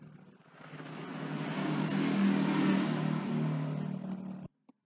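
A motor vehicle's engine running with a low steady hum, growing louder over about two seconds and then cutting off abruptly near the end.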